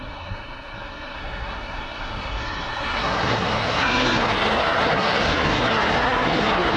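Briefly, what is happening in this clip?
Delta Air Lines Airbus A330-300 twin-engine jet at takeoff power as it lifts off and climbs out.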